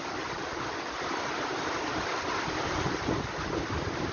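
Heavy rain pouring steadily, an even hiss of falling water.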